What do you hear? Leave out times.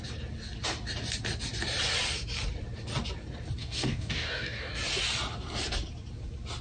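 Folded cloth rubbing along the edge of an iPad's aluminium frame, faint wiping strokes with a few light taps, cleaning off old adhesive residue to prepare the mating surface for new adhesive.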